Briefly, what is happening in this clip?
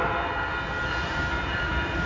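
GE ES44AC locomotive's multi-note air horn sounding one long held chord, growing louder as the train approaches.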